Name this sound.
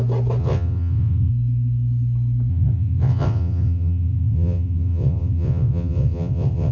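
paintbrush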